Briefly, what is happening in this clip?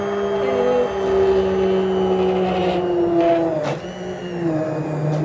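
Handheld immersion blender puréeing soft boiled papaya in a pot.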